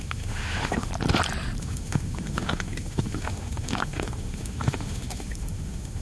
Bernières-sur-Seine, France - Blowing bank
On the Seine bank, there's a little hole in the ground. With waves, curiously the hole is blowing. It's like it were alive.
21 September 2016, 09:00